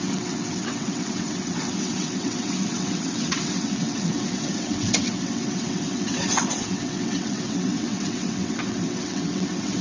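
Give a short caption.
Chopped onion, tomato and garlic sizzling gently in olive oil in a nonstick frying pan, stirred with a silicone spatula that scrapes and knocks against the pan now and then. A steady low hum runs underneath.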